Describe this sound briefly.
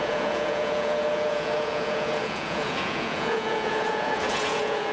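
Iveco EuroRider city bus heard from inside, its retarder and driveline giving a whine over the engine and road noise.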